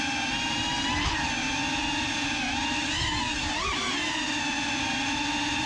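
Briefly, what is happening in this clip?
FPV quadcopter's brushless motors whining steadily, the pitch jumping briefly up and down a few times with throttle changes as it flies.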